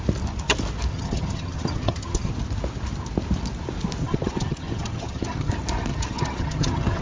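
Claws of two Great Pyrenees clicking irregularly on a hard floor as they walk, with footsteps among them.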